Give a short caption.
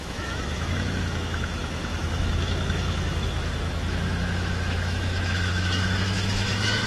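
Turbine engine of a radio-controlled Falcon 120 model jet in flight.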